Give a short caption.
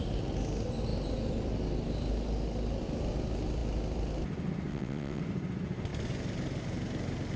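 Onboard sound of a racing go-kart's engine running hard through laps, with the noise of other karts close around.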